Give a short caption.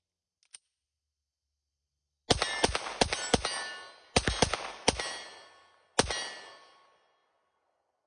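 Tisas PX-9 Gen 3 9mm pistol firing about sixteen shots.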